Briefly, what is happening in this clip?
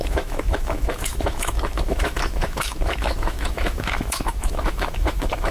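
Close-miked mukbang eating: biting and chewing chewy boneless chicken-feet rings in chili oil, a steady run of small mouth clicks and smacks with a few louder bites.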